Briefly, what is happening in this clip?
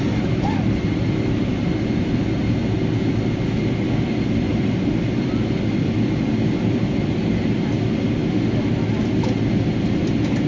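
Cabin noise of a Boeing 777-300ER taxiing after landing, heard from a window seat beside its GE90 engine turning at idle: a steady low rumble with a faint steady hum.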